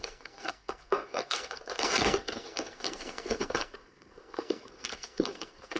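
A foil trading-card booster pack being torn open and its plastic wrapper crinkled: faint, irregular crackling and rustling, busiest about one and a half seconds in and again near the end.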